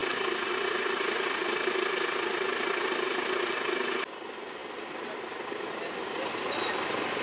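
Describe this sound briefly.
Banana slices deep-frying in a large wok of hot oil.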